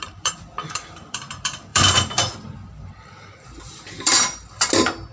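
Kitchen utensils and dishes clattering on a counter: light clinks and knocks, with a louder clatter about one and a half seconds in and two more near the end.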